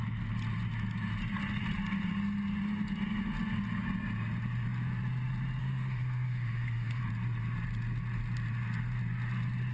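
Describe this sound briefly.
Yamaha FZ1's inline-four engine running under way on the motorcycle, its pitch stepping up and down several times as the speed changes, over a steady rush of wind and tyre noise on the wet road.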